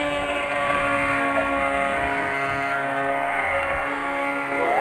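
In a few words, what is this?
model airplane engine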